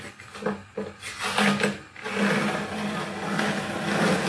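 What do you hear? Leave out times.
Masking tape being peeled off a painted sidecar tub in several long, rough, tearing pulls.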